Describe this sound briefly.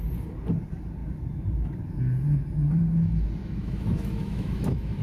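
Car cabin noise while creeping along in traffic: a steady low engine and road rumble, with scattered light clicks.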